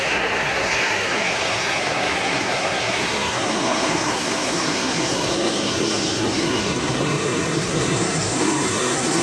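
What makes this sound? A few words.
jet airliner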